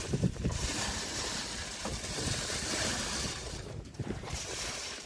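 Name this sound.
pouring feed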